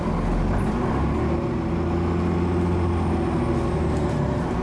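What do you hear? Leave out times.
Cummins ISCe straight-six diesel engine and Voith D851.3E automatic gearbox of a Transbus ALX400/Trident double-decker bus, heard from inside the bus while driving. The engine note rises and falls repeatedly as the bus pulls away and changes gear.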